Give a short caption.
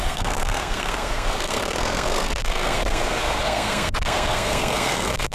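Suzuki Jimny's 1.3-litre four-cylinder petrol engine revving up and down as it pushes through deep snow.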